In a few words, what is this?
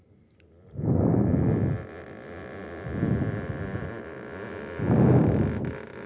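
finger rubbing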